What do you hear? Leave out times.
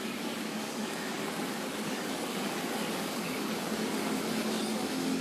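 Bird calls.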